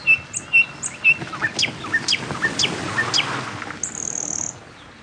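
Wild birds calling: a few short high chirps, then a run of about four quick descending whistles roughly half a second apart, and a brief high buzzy note near the end, over a faint steady hiss.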